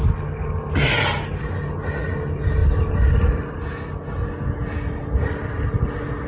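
A man breathing hard as he recovers between rounds of dumbbell clean and presses and push-ups, with a sharp gasping exhale about half a second in. A low rumble around two and a half seconds in.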